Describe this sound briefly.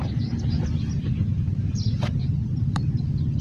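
Outdoor ambience.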